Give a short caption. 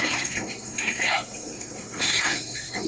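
Steady high-pitched drone of forest insects.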